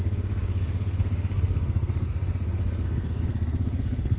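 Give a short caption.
Small engine of a slowly moving vehicle running at low speed, a steady, fast putter with some rattle.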